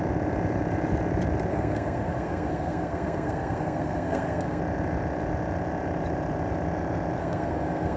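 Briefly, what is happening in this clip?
A boat engine running steadily, a continuous even hum that holds one pitch.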